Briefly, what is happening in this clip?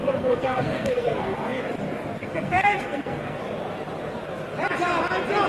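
Indistinct voices of the arena crowd and people around the cage calling out, faint and scattered, beneath a pause in the commentary.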